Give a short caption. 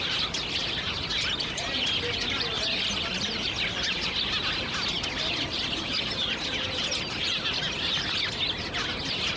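A flock of house sparrows chirping together in a steady chorus of many short, overlapping chirps.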